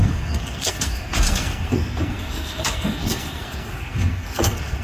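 Irregular knocks and taps on a rusty sheet-metal gazebo roof as a person climbs onto it, putting hands and feet on the metal, over a steady low rumble.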